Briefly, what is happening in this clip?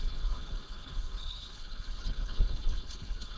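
Bajaj Pulsar RS200's single-cylinder engine running as the motorcycle rides slowly over a rough lane, with an uneven low rumble of wind and road on the microphone.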